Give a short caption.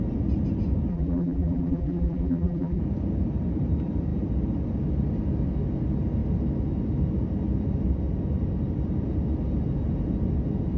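Cabin noise of an Airbus A321neo's Pratt & Whitney PW1100G geared turbofan engines at takeoff thrust, a loud steady low rumble heard from a window seat over the wing through the takeoff roll, liftoff and initial climb.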